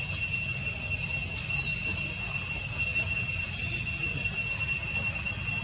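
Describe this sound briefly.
Steady high-pitched insect drone, holding two constant tones, over a low rumble.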